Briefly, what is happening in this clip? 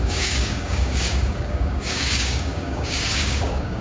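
Cattle eating chopped green fodder and straw at a trough.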